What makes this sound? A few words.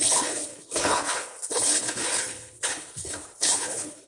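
spoon stirring pot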